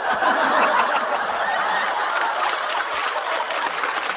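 Large studio audience laughing and applauding in reaction to a stand-up joke, a dense, steady wash of claps and laughter.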